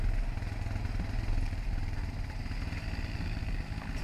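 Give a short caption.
ATV engine running steadily as the quad is ridden along a rough dirt trail, with scattered small knocks and rattles over the bumps.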